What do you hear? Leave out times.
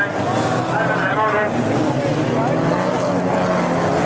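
Race car engines revving up and down as several cars accelerate and lift off around the bends of a dirt autocross track.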